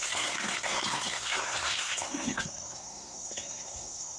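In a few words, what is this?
water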